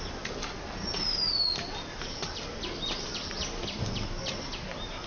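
Birds calling outdoors: one falling whistle a little after half a second in, then a quick run of short high chirps in the middle, with scattered faint taps.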